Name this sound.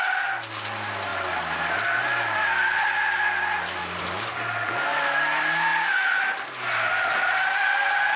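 drift car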